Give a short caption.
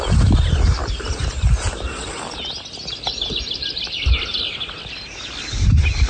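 Birds singing in short chirping phrases, with a few low thumps.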